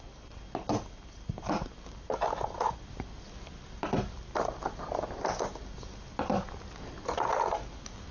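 Go stones being set down on a demonstration board: a string of about a dozen sharp clacks, unevenly spaced, with a few softer knocks between them, as a sequence of moves is laid out.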